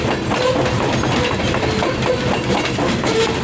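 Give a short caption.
Covered hopper cars of a CSX grain train rolling past, their wheels clicking steadily over the track joints above a continuous rumble.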